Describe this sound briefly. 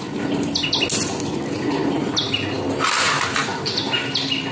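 Four sharp metallic clicks.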